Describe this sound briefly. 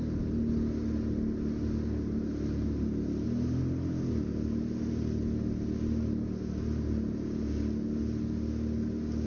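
Jet ski engine running at speed with a steady drone.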